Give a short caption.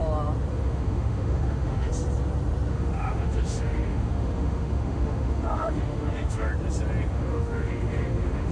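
Steady engine and road rumble inside the cab of a vehicle driving at highway speed, with brief bits of low voice heard over it.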